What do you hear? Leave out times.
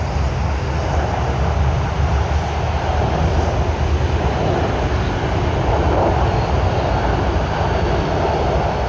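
Airbus A330 airliner's jet engines on approach to land, a steady rumble that grows louder as the plane comes closer.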